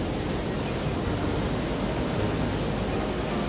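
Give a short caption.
The Rhine Falls pouring and churning: a steady, loud rush of falling water.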